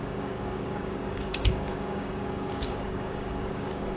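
Short, sharp computer mouse clicks: a quick cluster of two or three about one and a half seconds in, then single clicks near the three-second mark and near the end, over a faint steady low hum.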